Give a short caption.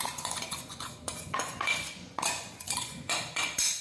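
A steel spoon scraping and tapping inside a stainless-steel mixer-grinder jar, and the jar knocking on the rim of a steel bowl, as ground mung dal is emptied out.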